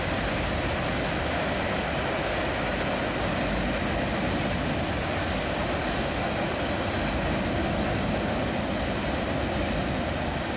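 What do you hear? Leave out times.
A CSX freight train's cars rolling past at a steady speed: a continuous, even sound of steel wheels running on the rails.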